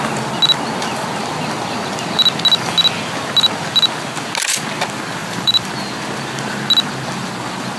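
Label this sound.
camera shutter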